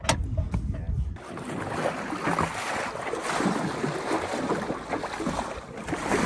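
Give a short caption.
A few sharp clicks.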